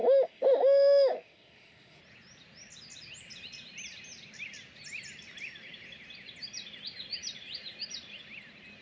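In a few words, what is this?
owl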